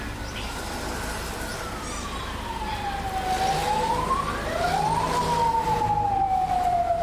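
A siren wailing, its pitch sliding slowly down, back up, then down again, over a steady low engine hum. The sound cuts off suddenly near the end.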